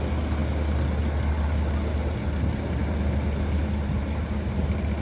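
Intercity coach bus's diesel engine running as the bus pulls away at low speed: a steady low drone.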